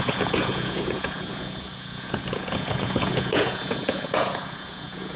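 Computer keyboard keys being typed: scattered, faint key clicks, the sharpest about three and a half seconds in.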